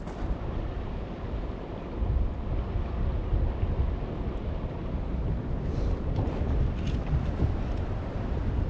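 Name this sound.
wind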